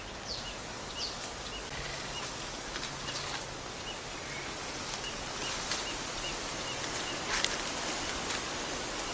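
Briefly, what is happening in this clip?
Outdoor ambience with short, high bird chirps scattered over a steady background hiss, and a few brief rustles.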